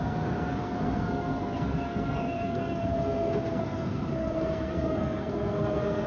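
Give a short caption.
Kawasaki C151 MRT train heard from inside the car: a steady rumble of wheels and running gear, with a thin traction-motor whine slowly falling in pitch as the train slows.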